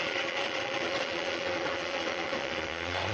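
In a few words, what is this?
vacuum cleaner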